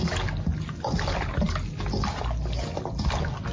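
Liquid dripping and trickling, with scattered small irregular clicks and taps.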